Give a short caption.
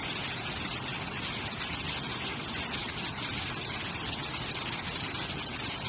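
Steady rush of a flood-swollen waterfall pouring into its churning plunge pool, one even roar of water with no change.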